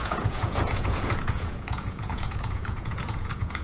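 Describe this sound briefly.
Typing on laptop keyboards: irregular runs of clicking keystrokes over a steady low room hum.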